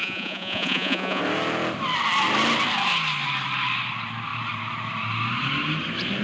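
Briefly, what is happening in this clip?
Car engine revving up and down again and again during a tyre burnout, with the rear tyres screeching as they spin on the asphalt.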